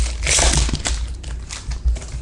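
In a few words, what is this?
card pack wrapper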